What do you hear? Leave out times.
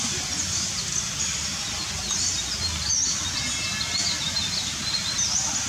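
Outdoor ambience: small birds chirping in short, high calls scattered throughout, over a steady low rumble.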